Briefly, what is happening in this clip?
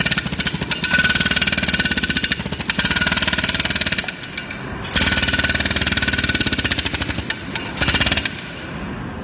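Pneumatic pick hammering rapidly as it rams refractory castable into a blast furnace iron runner, packing it tight against the runner.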